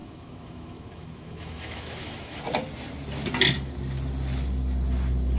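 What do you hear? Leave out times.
Tea poured from a metal teapot into small tea glasses, with sharp metal clinks as the teapot is set back on the gas stove.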